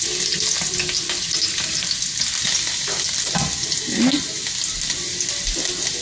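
Chopped garlic and whole spices (cumin seeds, bay leaf, cinnamon stick) sizzling in hot oil in a ceramic-lined pan: a steady sizzle with scattered crackles. A wooden spoon stirs through it for the first few seconds, then is left resting in the pan.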